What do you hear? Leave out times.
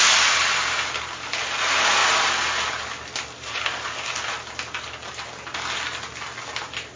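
Uncooked rice poured from a plastic bag into a glass storage jar.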